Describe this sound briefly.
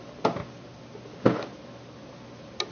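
Metal housing of a Cisco AP541N access point being handled and shifted on a wooden table during reassembly. It gives a handful of separate sharp knocks and clicks.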